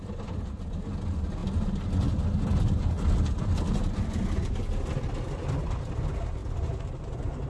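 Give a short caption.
OPW PDQ automatic car wash heard from inside the car's cabin: water spraying over the body and windows above a low rumble of the wash machinery. The sound rises and falls.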